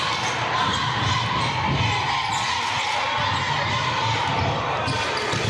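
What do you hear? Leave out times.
Basketball game in a gymnasium: a ball being dribbled on the court, with irregular low thuds, under steady crowd chatter.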